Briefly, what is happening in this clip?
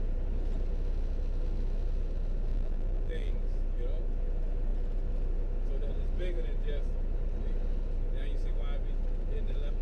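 Steady low rumble of engine and road noise inside a semi-truck's cab cruising at highway speed.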